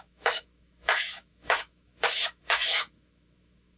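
Chalk scraping on a blackboard in about seven short strokes as grid lines and digits are written, with a pause of about a second before the last stroke.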